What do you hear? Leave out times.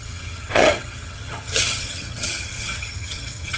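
Wire whisk scraping and clicking against a stainless steel saucepan, working a thick butter-and-flour roux as milk is added a little at a time for a white sauce.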